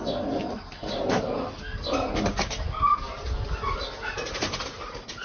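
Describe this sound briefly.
Corgi puppies making short whimpers and yips, with snuffling and scattered sharp clicks from small dogs feeding and moving around.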